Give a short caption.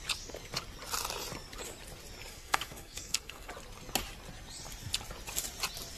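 Eating sounds at close range: cooked shellfish shells cracked and peeled by hand.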